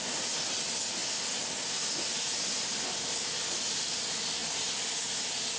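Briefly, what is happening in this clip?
Compressed-air paint spray gun spraying in long hissing bursts, with many short breaks between passes.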